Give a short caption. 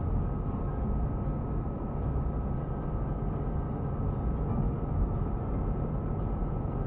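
Steady road noise inside a car's cabin while cruising at motorway speed: a constant low drone of tyres and engine with a faint steady whine above it.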